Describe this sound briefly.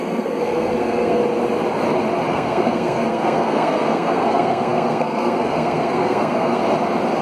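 Running noise of an Alstom AS 02 steel-wheeled metro train heard from inside the car.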